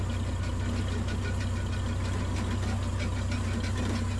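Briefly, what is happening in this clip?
Tractor engine running steadily under load, driving a Gehl Mix-All grinder-mixer, with the mixer's mechanical rattle over the engine hum.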